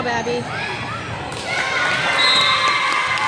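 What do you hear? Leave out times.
A volleyball rally in a gym: the ball is struck sharply several times, with players and spectators calling out and cheering between the hits, echoing in the hall.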